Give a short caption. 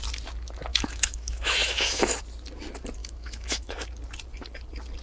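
Close-up eating sounds.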